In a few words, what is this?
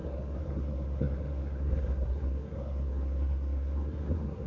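drone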